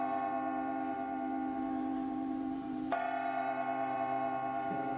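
Church bell tolling slowly, struck once about three seconds in, each stroke ringing on with a long hum that fades until the next. Near the end a lower tone comes in under the ringing.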